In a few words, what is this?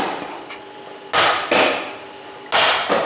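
ball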